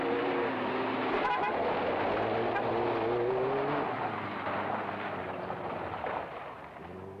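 Rally car engine revving hard as the car accelerates along a gravel stage, its pitch climbing and then dropping at gear changes about one and three and a half seconds in. The engine fades near the end, and another car's engine starts just after.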